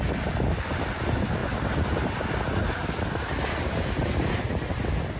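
Sea waves washing onto a rocky shore, with wind gusting on the microphone. A brighter, hissing wash of surf comes about three and a half seconds in.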